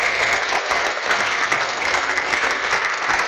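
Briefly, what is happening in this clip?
Audience applauding.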